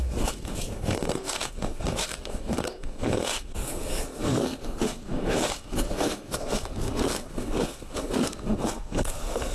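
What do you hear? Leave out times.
Crushed ice being bitten and chewed close to the microphone.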